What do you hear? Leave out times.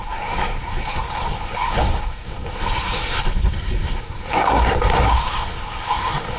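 Micro-scale RC rock crawler (Axial SCX24 Jeep Gladiator) crawling over a rock course: its small electric drivetrain is running while the tires scrape and grind on the rocks. A few sharper knocks come as it climbs and drops.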